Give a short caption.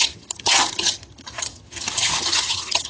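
Foil trading-card pack wrappers being crinkled and torn open by hand, in irregular bursts of rustling.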